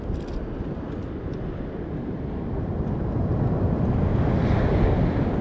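Surf on a sandy beach, a wave swelling and washing in about three and a half to four and a half seconds in, with wind rumbling on the microphone.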